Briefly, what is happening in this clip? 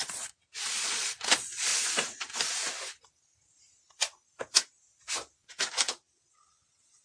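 Hands moving and handling a Samsung mini hi-fi unit: irregular scraping of its plastic and sheet-metal casing, with scattered clicks and knocks.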